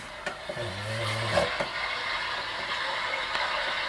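Steady whooshing room noise, growing a little louder about one and a half seconds in. A brief low hum of a man's voice comes about a second in.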